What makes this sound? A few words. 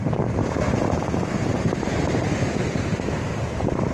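surf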